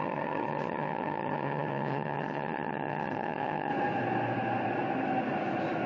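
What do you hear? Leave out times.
JR East E233 series electric train heard from inside a motor car, its inverter and traction motors whining in several tones that fall steadily as the train brakes.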